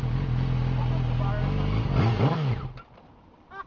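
Sport motorcycle engine running steadily, then revved once, its pitch rising and falling about two seconds in. The engine sound cuts off suddenly about three seconds in.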